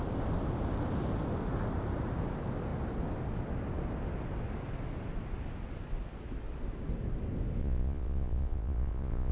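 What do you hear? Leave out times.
Sea waves breaking on the shore.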